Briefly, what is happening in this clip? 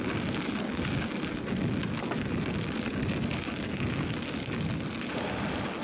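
Mountain bike being ridden slowly up a rough trail: tyres crackling over stones and grit, with scattered clicks and knocks from the bike, under wind noise on the microphone.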